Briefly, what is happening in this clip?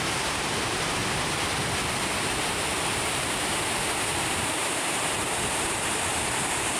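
Water spilling over Bloede Dam, a low concrete river dam, making a loud, steady rush.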